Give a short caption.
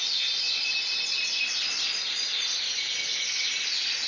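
Canaries singing: a steady stream of rapid, high-pitched chirps and trills made of quick downward-sweeping notes.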